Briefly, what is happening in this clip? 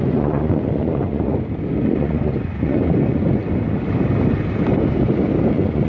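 A vehicle driving along a road: engine and road noise mixed with wind rumbling on the microphone. A faint, steady high whine runs above it.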